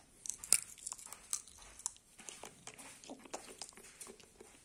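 Roasted black sunflower seeds being cracked open between the teeth and chewed: a run of irregular sharp cracks and crunches.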